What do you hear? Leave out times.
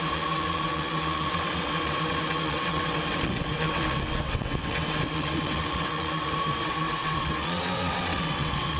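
Quadcopter's electric motors and propellers heard from its onboard camera: a steady, high droning whine that wavers slightly in pitch, with wind rushing over the microphone now and then.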